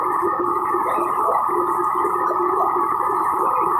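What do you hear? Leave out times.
Steady noise of a commercial wok range running, its gas burners going while a tap pours water at the wok station.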